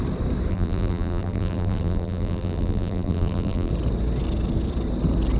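Orange-and-white cat purring steadily while being stroked under the chin, contented.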